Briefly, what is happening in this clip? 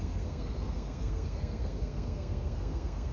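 Steady outdoor background noise, heaviest in the low end, with a few short, faint, high chirps scattered through it.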